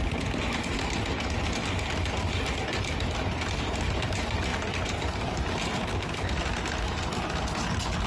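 HO scale model train running on the layout: a faint steady rumble of the locomotive and its metal wheels on the track, with many small rapid clicks.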